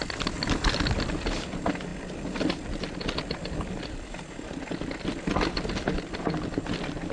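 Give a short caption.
Mountain bike riding down a rough trail: tyres on dirt and stones, with the bike rattling and clicking over the bumps.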